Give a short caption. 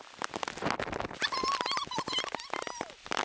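Heavy rain pattering on a plastic Ziploc bag wrapped around the camera, a dense, irregular crackle of drop impacts.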